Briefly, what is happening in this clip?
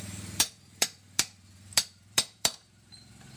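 A hammer striking a steel rod set into a drilled-out wheel lug nut, tapping around the nut to free it from a wheel stud whose threads are stripped.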